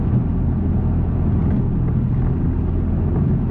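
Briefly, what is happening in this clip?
Engine and road noise heard inside a tuned Chevrolet Cobalt SS, its LNF 2.0-litre turbocharged four-cylinder running steadily at highway cruise.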